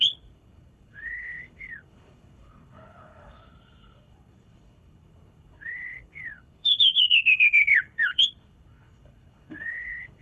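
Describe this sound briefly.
Common iora (cipoh) whistling.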